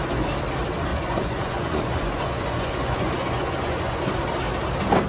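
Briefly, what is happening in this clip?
General Electric diesel switcher locomotive's engine running steadily just ahead as the train rolls slowly, with a few short knocks from the couplers and car.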